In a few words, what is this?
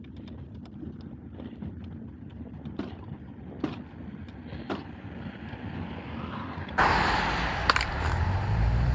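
bicycle pedal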